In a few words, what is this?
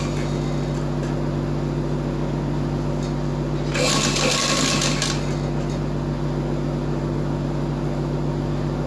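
sewing machine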